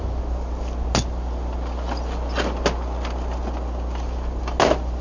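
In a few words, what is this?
fire pit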